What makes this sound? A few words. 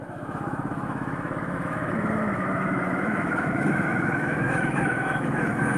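motorcycle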